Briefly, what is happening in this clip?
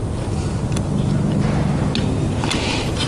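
Small plastic wiring-harness connector being handled and pried at: scattered sharp plastic clicks against quiet handling noise.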